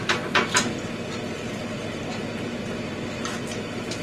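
A few light clinks and knocks of metal in the first second as a pork shoulder joint is set back into an aluminium roasting tin with a meat fork, then only steady faint background noise with a couple of soft taps.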